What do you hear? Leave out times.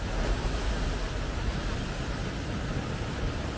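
Ocean surf.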